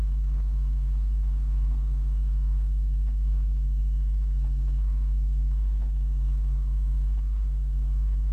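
Loud, steady electrical mains hum on the recording, a low buzz with steady overtones that does not change, with a few faint clicks.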